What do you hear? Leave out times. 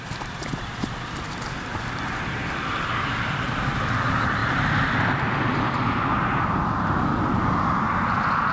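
Hoofbeats of a horse being led in hand on dry grass.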